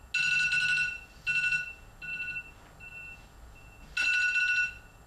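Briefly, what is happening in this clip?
Smartphone alarm tone beeping at two steady pitches.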